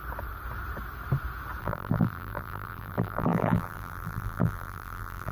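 A hen pecking and scratching about inside a tyre trap: a few irregular dull taps and knocks over a steady faint hiss. The loudest are a quick cluster a little after the middle and one sharp tap near the end.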